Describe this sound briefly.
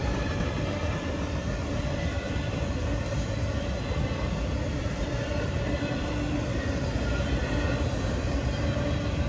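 Freight train boxcars and covered hoppers rolling steadily past: the continuous loud rumble and rattle of steel wheels on rail.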